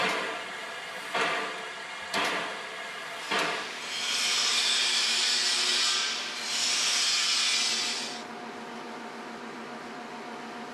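Steam locomotive with steam up: heavy beats about once a second over a steady hum, then two long, loud blasts of steam hiss with a short break between them. The hum goes on alone until the sound drops away near the end.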